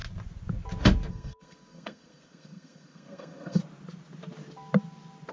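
Heavy wooden cabin floorboard, white oak planking over plywood, being handled and set into its frame: a solid knock about half a second in, then a lighter knock near the end.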